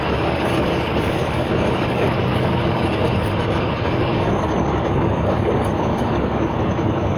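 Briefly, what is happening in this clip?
Steady engine and road rumble heard inside the cabin of a moving bus.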